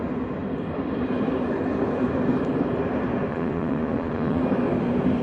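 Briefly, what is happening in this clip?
ONCF passenger coaches rolling past on the rails.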